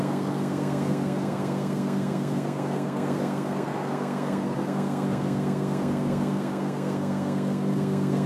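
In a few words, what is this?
motorboat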